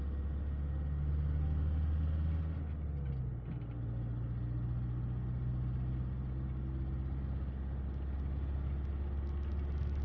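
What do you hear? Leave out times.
Minibus engine running under way, heard from inside the passenger cabin, with road noise. Its pitch drops a few times with gear changes.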